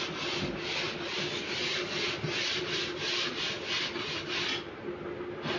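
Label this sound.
hand tool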